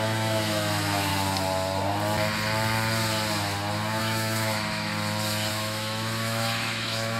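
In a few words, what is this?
motor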